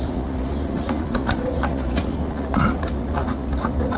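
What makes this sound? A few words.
soldering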